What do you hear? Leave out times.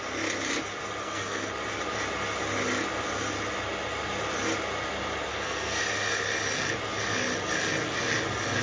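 Wood lathe running while a hand-held turning chisel cuts into the spinning wooden blank: a rough, continuous scraping of the tool over a steady low motor hum. The scraping swells and eases as the cut is pressed and lifted.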